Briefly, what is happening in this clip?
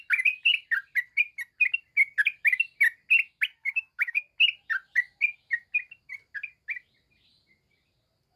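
Yellow-vented bulbul (trucukan) singing in rapid runs of short, high chattering notes: three runs separated by pauses.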